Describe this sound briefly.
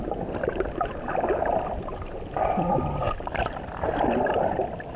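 Water gurgling and sloshing around an action camera as it moves underwater and breaks the surface, with repeated sharp knocks and a few loud splashing strokes.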